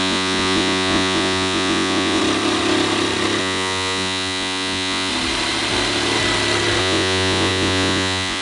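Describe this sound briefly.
Corded electric jigsaw sawing through a wooden worktop, its motor running with a steady whine while the blade cuts out the opening for a cooking hob.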